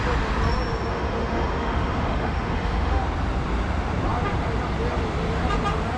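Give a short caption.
Busy city road traffic heard from above, a steady rumble of cars, minibuses and buses passing.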